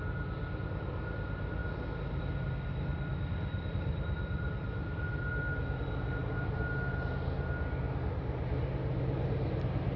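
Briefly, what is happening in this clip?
Freight train's diesel locomotives and cars giving a steady low rumble.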